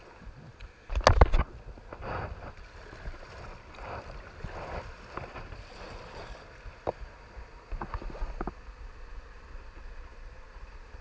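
Kayak paddle strokes dipping and splashing in river water beside a plastic sit-on-top kayak, with one loud splash about a second in and a few sharp knocks later on. The splashing eases near the end as the kayak glides.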